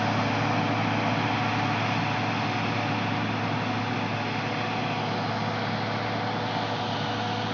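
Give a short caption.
Diesel engines of a John Deere tractor and a self-propelled forage harvester running steadily under load during silage harvest, with a steady engine hum and a hiss of machinery.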